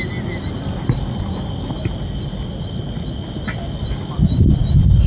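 Insects chirping steadily in a high, even band, with one sharp knock about a second in and a run of low thuds near the end.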